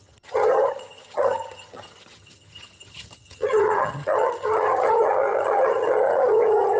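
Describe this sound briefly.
A pack of grand basset bleu hounds giving tongue together on a scent. Their overlapping baying comes in long bursts that break off and start again several times.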